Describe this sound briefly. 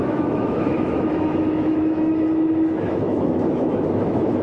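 Sprague-Thomson metro car running on the rails, heard from inside the passenger car.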